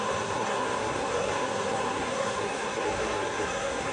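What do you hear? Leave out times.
2002 Mercury Sable wagon's V6 engine running steadily at medium rpm, heard close up from the engine bay.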